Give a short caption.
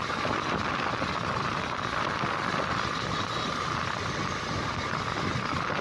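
Steady road and traffic noise heard while riding on a motorcycle.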